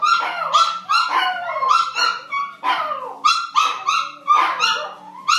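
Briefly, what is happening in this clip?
A chorus of several canines howling and yipping together: many overlapping quick yips and high wavering howls.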